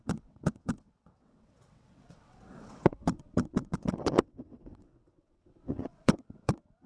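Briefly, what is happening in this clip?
Milsig M17 XDC magfed paintball marker firing in quick strings of sharp shots.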